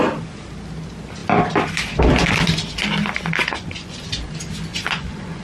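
Tabletop handling: a quick cluster of knocks and clinks of mugs being set down, mixed with the rustle of a paper drip-bag coffee packet, loudest about one and a half seconds in, then a few lighter clicks.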